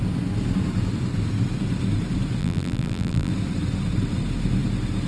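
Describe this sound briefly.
BMW boxer-twin race motorcycles idling on the starting grid: a steady low engine rumble picked up by the bike's onboard camera.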